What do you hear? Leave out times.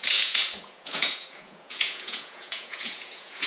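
DAC aluminium tent pole sections clicking and clacking against each other as they are handled and pulled apart: a string of irregular sharp clicks.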